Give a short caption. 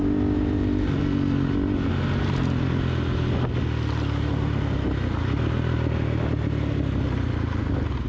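Motorcycle engine running under way on a dirt and gravel track.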